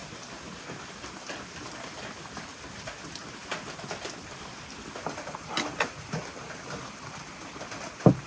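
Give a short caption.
Steady rain falling.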